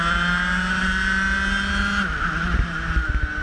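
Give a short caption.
Onboard sound of a racing kart's engine at full race pace.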